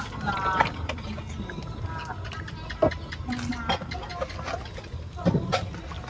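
A metal ladle gives scattered light clinks and scrapes against an aluminium pan of fish cooking in hot water on a portable gas stove. A low steady rumble runs under it, and quiet voices can be heard in the background.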